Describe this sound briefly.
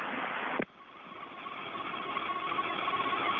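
Hiss and static on an open radio communications loop.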